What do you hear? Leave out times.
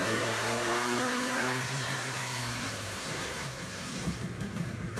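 Honda CR500's single-cylinder two-stroke engine running under load on an engine dyno, breathing through an aftermarket exhaust manifold and expansion chamber.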